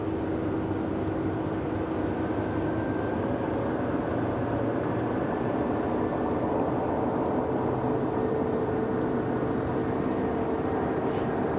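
Steady drone of a distant engine or machinery, with several hum tones that drift slowly in pitch.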